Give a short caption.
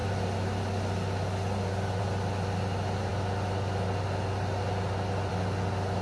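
Truck-mounted borewell drilling rig running steadily under load: its engines drone with a strong low hum while compressed air blows water and mud out of the bore.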